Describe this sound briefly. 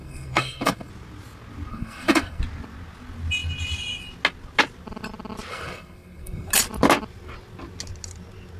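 Scattered clicks and taps of a metal wire and a plastic PVC pipe being handled and fitted together on a tabletop.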